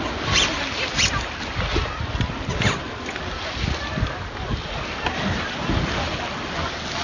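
Wind gusting on the microphone by a windy shore, an uneven low rumble, with faint distant voices and a few short sharp sounds on top.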